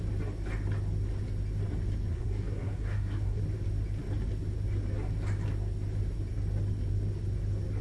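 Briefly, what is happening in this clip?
Dishwasher running: a steady low motor hum under a wash of water, with light irregular taps through it.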